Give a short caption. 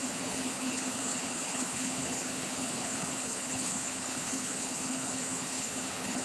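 A standing electric locomotive running its blowers and auxiliary machinery: a steady whirring hum with one constant low tone.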